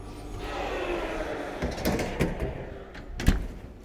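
A few sharp knocks and clunks, the loudest about three and a half seconds in, over faint voices and kitchen room noise.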